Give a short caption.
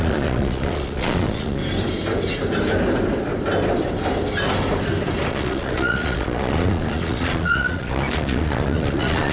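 A Caterpillar 345C excavator's diesel engine runs steadily under load while its demolition grapple drops and shifts scrap metal into a steel container. Repeated metal clanks and scraping come with short, high metal squeals.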